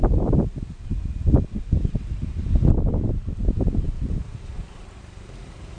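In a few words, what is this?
kite hummer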